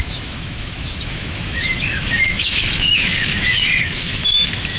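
Birds chirping and singing in short high notes and brief whistles, sparse at first and busier from about two seconds in.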